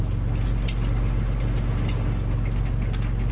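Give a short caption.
Fishing boat's engine running steadily as a low drone, with scattered knocks and clicks over it.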